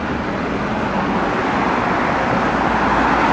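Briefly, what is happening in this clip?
Road traffic going by, several vehicles one after another, each swelling and fading.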